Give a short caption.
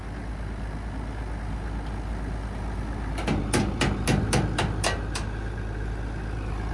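An old Allis-Chalmers combine harvester's diesel engine running steadily.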